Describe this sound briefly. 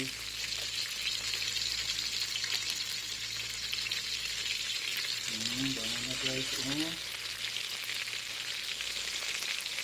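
Onion, garlic, ginger and lemongrass frying in oil in an aluminium pot: a steady sizzle that carries on as raw chicken pieces go in.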